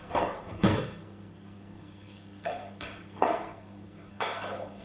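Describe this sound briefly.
Wooden spoon stirring rice in water in an enamel pot, knocking and scraping against the pot in scattered strokes.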